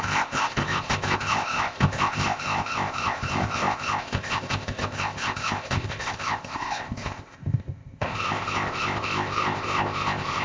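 Ford 555 backhoe's four-cylinder diesel engine starting up and running with a fast, uneven pulsing beat. After a short break about seven and a half seconds in, it runs on more steadily at idle.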